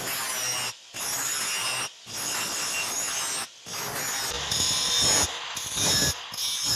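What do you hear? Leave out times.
Angle grinder with an abrasive cut-off disc cutting the edge of a steel leaf-spring knife blank, a loud high whine broken into many short stretches with brief gaps.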